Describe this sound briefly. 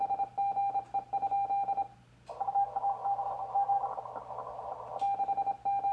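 Morse code on the 40-metre band through a Yaesu FT-1000MP Mark-V Field transceiver: a steady Morse tone over narrow filtered band hiss.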